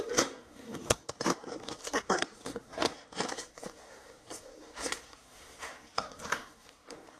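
Plastic parts of a portable blender being handled: irregular clicks, knocks and clatters as the cup, lids and motor base are picked up and set down, and the cup is fitted onto the base.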